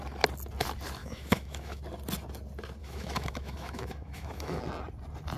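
Fingers picking and peeling packing tape off a cardboard action-figure box and prying its top flap open: scattered short scrapes, tearing crackles and clicks of tape and cardboard.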